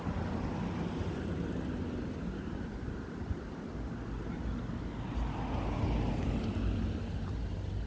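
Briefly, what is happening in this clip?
Road traffic: cars passing one after another along a street.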